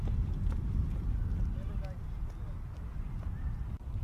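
Loud, steady low rumble on the microphone of a handheld camera moving outdoors, with a few faint clicks.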